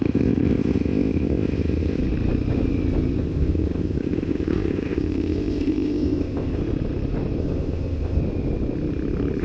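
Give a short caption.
CCM 604 supermoto's Rotax single-cylinder four-stroke engine pulling along under way, its pitch climbing and dropping back several times as the rider accelerates and shifts gear. Heavy wind rumble on the bike-mounted microphone.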